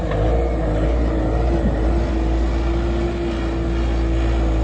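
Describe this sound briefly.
2007 Bobcat S220 skid steer loader's four-cylinder diesel engine running as the machine drives and turns.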